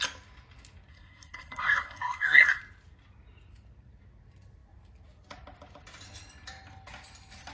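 Cockatiel calling: a short sharp chirp right at the start, then a few whistled notes that bend up and down about two seconds in. Faint clicking and scratching fill the last couple of seconds.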